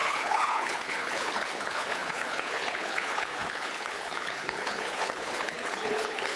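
Audience applauding steadily, with a few voices calling out about half a second in.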